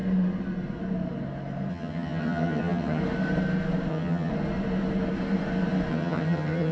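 Lotus Exige's engine and exhaust heard from inside the cockpit, holding a steady drone with a slight dip about a second in, over wind and tyre noise.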